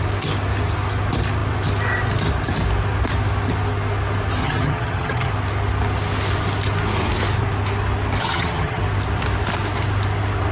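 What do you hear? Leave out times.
Scissors snipping and scraping at the packaging on a cardboard box, with scattered sharp clicks and crinkles as the box is handled.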